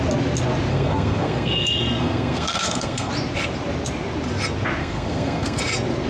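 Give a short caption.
Crisp snips and clicks of green vegetable stalks being cut against a boti, a fixed curved blade, a piece at a time.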